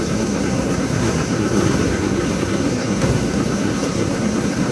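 OMC 3.0-litre four-cylinder stern-drive engine of a 1988 Larson boat idling steadily, with a few faint clicks.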